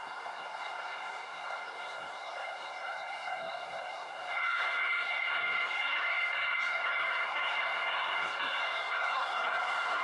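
Railway crossing alarm ringing in a steady repeating pattern of ringing tones, about two strokes a second, warning of an approaching train. A fainter crossing bell is heard first, then the nearby alarm starts loud about halfway through. Train noise grows toward the end.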